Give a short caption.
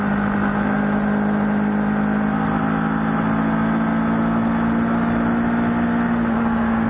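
Kawasaki ER-6n's 649 cc parallel-twin engine running at a steady cruise under way, its note holding nearly constant with only slight rises and falls, over a steady rush of noise.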